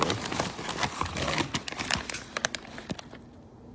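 Paper seed envelope crinkling and rustling in the hands, a dense run of crackles that thins out about three seconds in.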